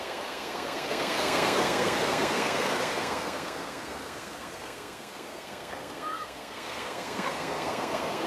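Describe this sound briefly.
Small waves breaking and washing up a sandy beach.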